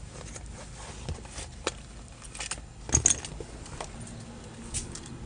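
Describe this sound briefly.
Handling noise in a car cabin.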